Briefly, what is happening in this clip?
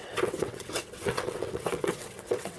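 Clear plastic packaging crinkling and crackling as it is handled, in irregular bursts.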